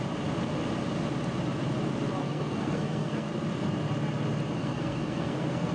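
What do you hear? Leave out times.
Steady engine noise of idling fire trucks and rescue equipment at a vehicle extrication, with indistinct voices of the crew.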